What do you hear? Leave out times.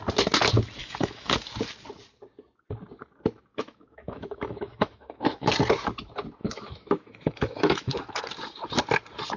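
Crinkling and crackling of plastic wrap, cardboard and foil as a box of trading cards and its foil packs are unwrapped and torn open by hand.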